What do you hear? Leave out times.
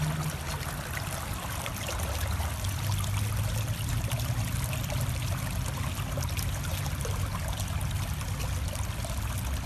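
Shallow stream running and trickling over rocks, a steady watery rush.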